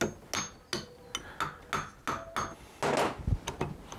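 Small hammer tapping steel keys into the keyways of a Warn 8274 winch's brake disc and shaft: about three light, slightly ringing metal taps a second. About three seconds in, a louder clatter and a low thump.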